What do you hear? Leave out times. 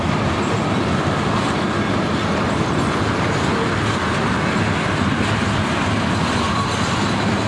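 A freight train of ethanol tank cars rolling past close by: steel wheels on rail make a steady rumbling rush that holds at an even level throughout.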